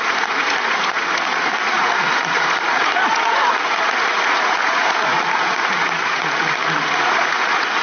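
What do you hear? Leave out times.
A large opera-house audience applauding steadily, with a few voices calling out in the crowd.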